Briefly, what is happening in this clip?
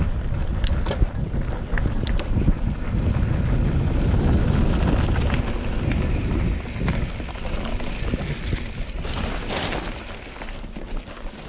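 Vitus Sentier hardtail mountain bike descending a dirt trail: heavy wind buffeting on the strap-mounted action camera's microphone over tyre noise on dirt, with scattered knocks and rattles as the bike hits bumps.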